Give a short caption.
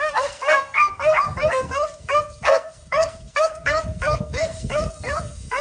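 Beagle hound baying on a rabbit's trail.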